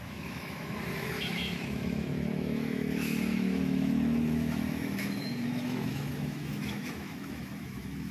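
A motor vehicle's engine on the street passes close by, swelling to its loudest about three and a half seconds in and then fading, over steady traffic noise.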